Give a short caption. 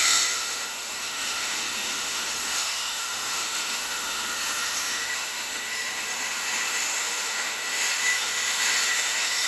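Guild 1400 W 185 mm circular saw with a ripping blade, running steadily as it cuts diagonally through hardwood plywood.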